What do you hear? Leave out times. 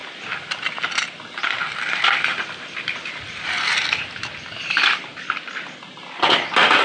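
Small metal toy cars clicking and scraping against each other as they are handled and pressed together into a stack.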